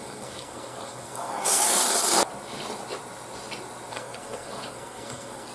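A person slurping ramen noodles: one loud slurp about one and a half seconds in, lasting under a second and cutting off sharply, amid quieter chewing and small clicks.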